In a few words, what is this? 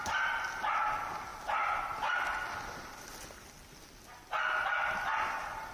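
dog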